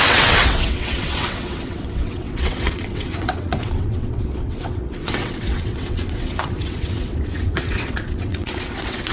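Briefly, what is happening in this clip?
Plastic packaging crinkling and tearing as it is pulled off the parts of a new espresso machine.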